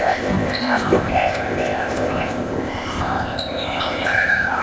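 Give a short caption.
Basketball being dribbled and bounced on a gym court during a game, with many people talking, all echoing in a large hall.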